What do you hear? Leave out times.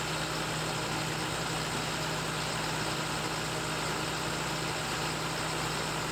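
John Deere 6081 inline six-cylinder diesel on a Sullair portable air compressor running steadily.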